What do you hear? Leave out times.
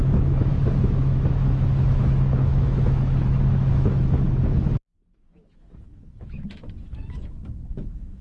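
Boat running across open water: a steady low engine drone under heavy wind noise on the microphone.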